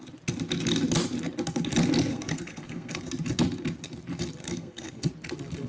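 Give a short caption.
Two golden stag beetles (Odontolabis cuvera) fighting: their hard mandibles and shells clicking, cracking and scraping against each other and the wooden log, a dense rapid crackle over a continuous low rattle.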